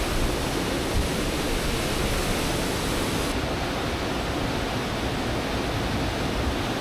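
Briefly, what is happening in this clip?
Steady rush of water from a mountain valley stream and its falls.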